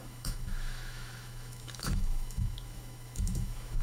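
Computer keyboard keys clicking a few times, spaced out, with some soft low thumps and a faint steady low hum underneath.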